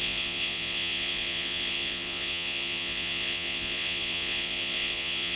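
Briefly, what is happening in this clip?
Hot air rework station blowing a steady hiss of hot air onto the phone's logic board, reflowing a reballed chip so it settles into place.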